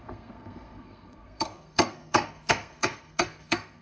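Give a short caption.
Hammer tapping a steel pin punch to drive the pivot pin out of a rusty hand hole punch held in a vise.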